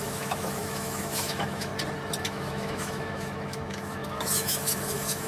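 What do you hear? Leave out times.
Steam iron hissing in several short bursts of steam as it is pressed and slid over a shirt on the ironing board, with fabric rubbing between bursts. A steady low hum runs underneath.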